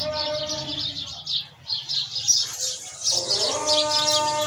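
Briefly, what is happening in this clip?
Small birds chirping rapidly and continuously over a steady, held, pitched tone of several notes at once.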